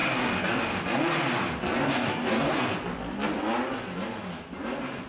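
Racing car engine revving in repeated throttle blips, its pitch rising and falling about once a second, fading toward the end.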